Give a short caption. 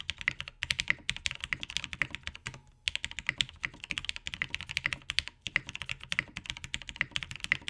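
Steady fast typing on a FreeBird TKL mechanical keyboard, top-mounted with a POM plate and PBT keycaps, fitted with lubed and filmed Gateron Ink Black V2 linear switches. The keystrokes run as a dense, continuous clatter broken by a few brief pauses.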